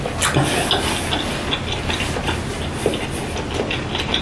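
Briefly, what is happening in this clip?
Close-miked chewing of lobster tail meat: soft, wet mouth clicks and smacks scattered throughout.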